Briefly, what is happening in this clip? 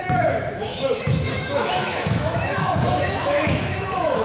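A basketball bouncing on a hardwood gym floor.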